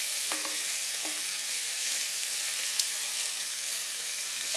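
Steamed flat beans sizzling steadily in hot oil in a non-stick kadai just after being tipped in, with a few light knocks against the pan.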